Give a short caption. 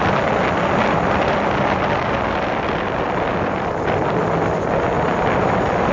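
Motorcycle riding at road speed: heavy wind rushing over the microphone, with the engine running underneath and rising and falling slightly.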